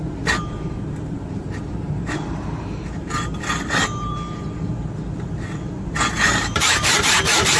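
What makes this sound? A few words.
hand saw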